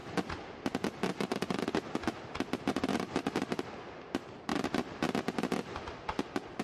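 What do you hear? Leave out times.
Aerial fireworks display.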